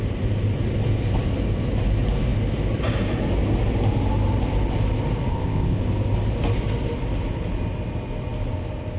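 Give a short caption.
Kobe Electric Railway 3000-series electric train pulling out of the station: low rumble of wheels on rail with a motor whine rising in pitch as it accelerates. It grows louder as the cars pass.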